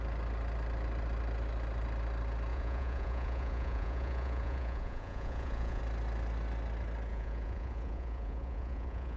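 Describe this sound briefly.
Farm utility vehicle's engine idling steadily.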